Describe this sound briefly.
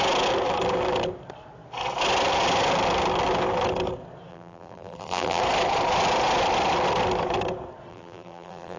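A turning tool cutting the inside of a birch bowl spinning on a wood lathe during rough turning.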